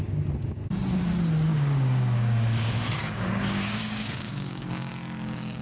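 A race car's engine falling in pitch as the driver lifts and slows into the chicane, then revving up again as it accelerates past close by, with a rush of tyre and exhaust noise as it goes by.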